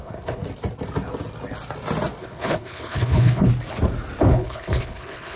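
A cardboard advent calendar being handled: scattered light taps and rustles, with one sharp knock about four and a half seconds in.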